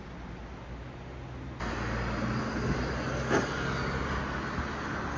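Steady outdoor hum and traffic-type background noise at a DC fast-charging bay, which rises suddenly about one and a half seconds in. A single sharp click a little past the middle comes as the CCS charge connector is unplugged from the car's port.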